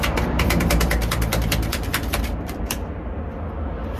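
A deck of reading cards being shuffled in the hands: a rapid, irregular run of crisp clicks that thins out about three seconds in, over a low steady rumble.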